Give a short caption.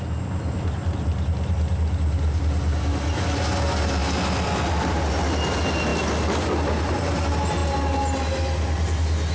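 A train of three EMD SD40-2 diesel locomotives approaches and passes close by.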